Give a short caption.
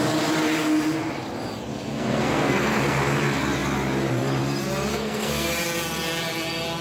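Off-road motorbike engines revving, the pitch climbing and falling again and again as the bikes are ridden past on the back wheel, with more than one engine heard at once.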